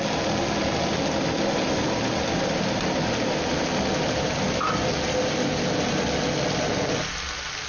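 Omena stew of small dried sardines with tomatoes and onions sizzling in a frying pan, a steady hiss. The lower part of the sound drops away about three-quarters of the way through, leaving a fainter sizzle.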